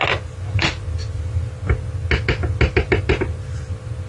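Light clicks and taps of plastic on a desk as an ink pad case is opened and an acrylic stamping block with a rubber stamp is handled, with a quick run of small taps about two seconds in.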